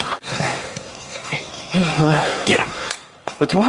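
Short bursts of a voice calling out, with a few sharp clicks in between.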